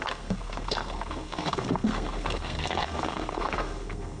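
Footsteps crunching irregularly on dry grass and stony ground, loudest just after one and a half seconds in.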